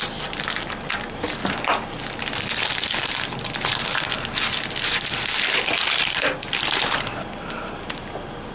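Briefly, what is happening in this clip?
Disposable plastic piping bag crinkling as it is handled and filled with batter, in two long spells of crackling with a few sharp clicks among them.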